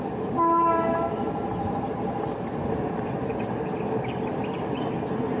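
Electric locomotive's air horn sounding one short blast about half a second in, over the steady rumble of the train running.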